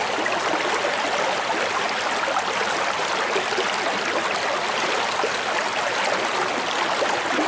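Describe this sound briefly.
Small river rushing and splashing over rocks through shallow riffles: a steady, even hiss of white water.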